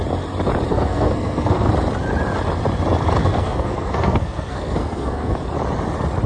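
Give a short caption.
Motorcycle riding noise.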